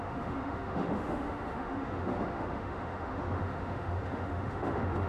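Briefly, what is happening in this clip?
Keikyu 1000 series (1890 subseries) electric train running along the line.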